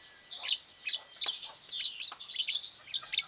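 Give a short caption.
Javan myna (jalak kebo) calling: a busy, near-continuous run of rapid chirps, short whistles and harsher squawks.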